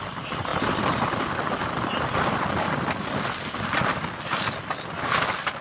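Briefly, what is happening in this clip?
Steady rushing noise of a vehicle driving over rough ground.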